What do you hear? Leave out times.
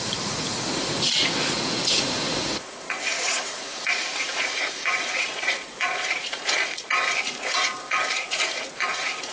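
A steady hiss while milk is poured in thin streams into agar-agar liquid in a wok.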